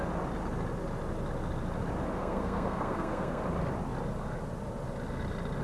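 Scania 124L 420's straight-six diesel running steadily at low revs while the truck and trailer manoeuvre slowly, a constant low drone.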